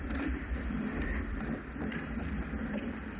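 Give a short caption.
Ice hockey rink during play: steady skate and ice noise over a low hum, with irregular sharp clacks of sticks and puck.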